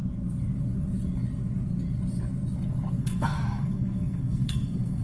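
Steady low room hum, with a few faint clicks and a short breathy sound about three seconds in.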